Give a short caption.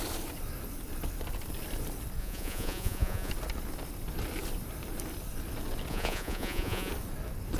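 Devinci Wilson downhill mountain bike rolling fast down a packed-dirt trail: steady tyre noise and wind rumble on the microphone, with occasional sharp knocks and rattles from the bike over bumps.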